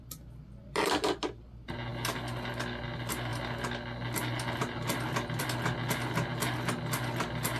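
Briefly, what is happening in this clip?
Electric sewing machine top-stitching a bag tag onto vinyl, running in stretches.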